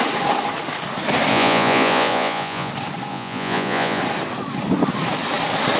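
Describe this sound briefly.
Skiing or snowboarding edges sliding and scraping over hard-packed snow in long, surging swishes, with wind noise on the microphone.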